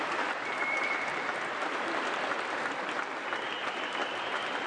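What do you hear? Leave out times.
Audience applauding steadily in a large, echoing church hall, with a few thin high tones now and then over the clapping.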